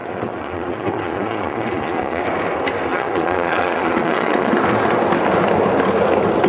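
Model train, a steam locomotive hauling coaches, running on the track: a steady rumble of wheels and motor with small clicks, growing louder as it approaches and passes close by.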